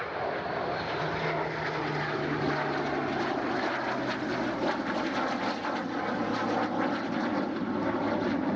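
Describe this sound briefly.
A twin-engined Eurofighter Typhoon jet and a Supermarine Spitfire flying past together in close formation.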